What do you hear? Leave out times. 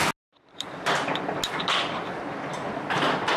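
Hailstorm with heavy rain.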